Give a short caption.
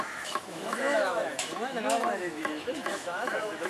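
Knife chopping red capsicum on a wooden chopping block.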